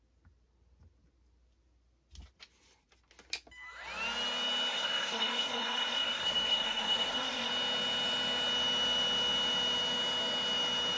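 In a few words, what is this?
drill motor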